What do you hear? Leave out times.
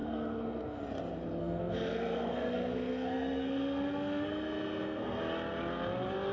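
A turbocharged Volvo S40 T4 and a Corvette launching and accelerating hard down a quarter-mile drag strip. Their engines climb in pitch and drop back at several gear changes.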